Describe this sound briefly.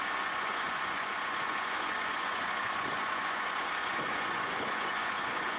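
Firefighting hoses spraying water at full flow, a loud steady rush, over a running engine with a steady pump-like whine.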